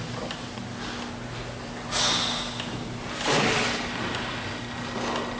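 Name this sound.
room tone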